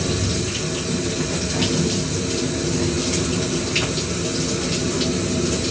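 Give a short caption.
Water running steadily from a tap.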